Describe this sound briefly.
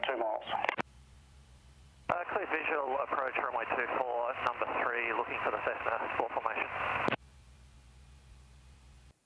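Voices over a light aircraft's VHF air-band radio and intercom.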